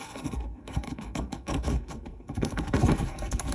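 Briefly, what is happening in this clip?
Cardboard perfume boxes being handled and opened: rustling and scraping with many quick taps and clicks.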